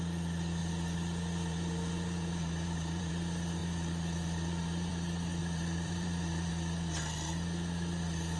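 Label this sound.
mini track loader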